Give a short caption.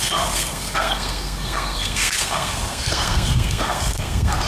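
Animal calls out in the open: many short, separate calls, several of them quick high trills, over a quiet rural background.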